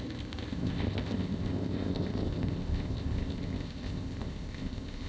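Steady low rumble of wind and road noise on a bike-mounted camera's microphone while riding, with a constant low hum underneath.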